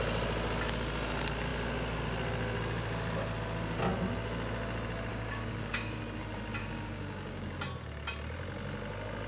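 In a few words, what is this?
wheel loader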